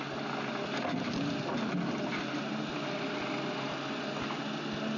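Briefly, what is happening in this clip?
Ponsse Elephant King forwarder's diesel engine running steadily while its hydraulic crane works, with a humming tone that comes and goes as the hydraulics take load.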